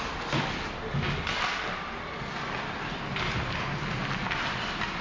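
Ice hockey play: skates scraping across the ice, with sticks and puck clacking in several sharp knocks over the steady hiss of skating.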